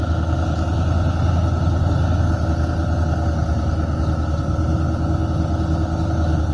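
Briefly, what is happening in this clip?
Loaded Mitsubishi Fuso truck's diesel engine running steadily under load, a low, even drone.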